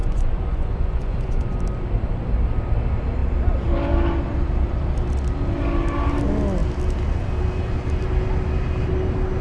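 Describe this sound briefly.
Distant steam whistle of Union Pacific 4-8-4 locomotive 844, a chord of steady tones.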